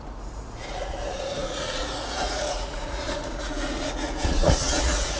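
Scraping and rubbing across a wooden radio cabinet top, lifting old finish softened by chemical stripper: a continuous scratchy rubbing that grows louder for a moment about four and a half seconds in.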